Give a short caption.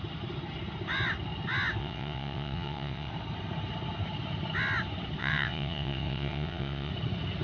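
Diesel locomotive engine working under power as it pulls a departing train, a low rumble growing steadily louder as it comes closer.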